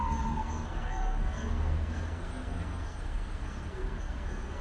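Low steady rumble of vehicles, with a single falling tone that glides down and dies away in the first second. Faint short high pips repeat at an even pace, two or three a second.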